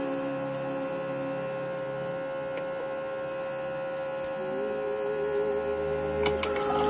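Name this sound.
peristaltic pump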